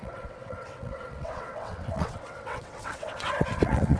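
Dogs panting and scuffling about at close range while playing, getting louder near the end.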